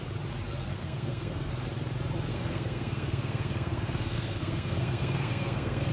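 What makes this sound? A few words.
vehicle engine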